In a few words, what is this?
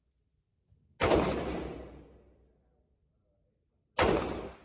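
pistol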